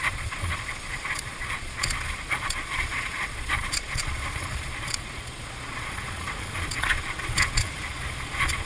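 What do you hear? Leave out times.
Mountain bike descending a rough dirt and rock trail, recorded from a camera riding on the bike or rider: wind rumbling on the microphone over the rattle and clatter of tyres and frame across rocks and roots.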